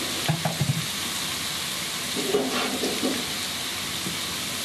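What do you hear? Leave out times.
Sliced spring onions sizzling steadily in hot oil in a non-stick wok.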